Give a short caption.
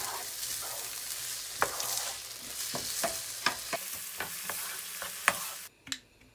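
Diced onion and bacon sizzling in a frying pan while a wooden spatula stirs them, knocking and scraping against the pan several times.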